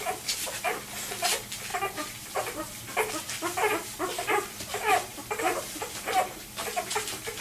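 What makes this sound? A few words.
puppy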